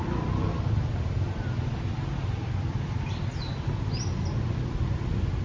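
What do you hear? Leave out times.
Steady low rumble of wind buffeting the microphone outdoors.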